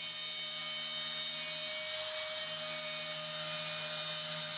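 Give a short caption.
Homemade gantry CNC router cutting a board. The router serving as its spindle runs with a steady high whine.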